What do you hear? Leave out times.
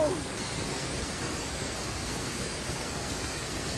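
Steady rushing of a waterfall.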